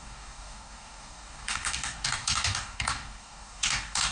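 Computer keyboard keys typed in short runs as a password is entered. The keystrokes start nearly two seconds in and continue for over a second, with a few more near the end.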